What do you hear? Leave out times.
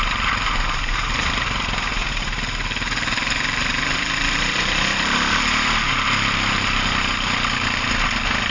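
KTM 530 EXC single-cylinder four-stroke dirt-bike engine running while riding, its pitch rising and falling with the throttle, under a steady rush of wind.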